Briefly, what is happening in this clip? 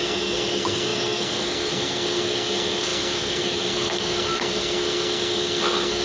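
Table saw running with a steady hum, its blade cutting shallow kerfs across plywood.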